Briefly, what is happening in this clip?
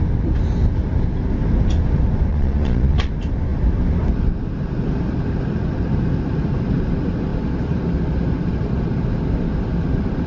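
Cabin noise of a British Airways Airbus A380 taxiing, its Rolls-Royce Trent 900 engines at low thrust: a steady low rumble.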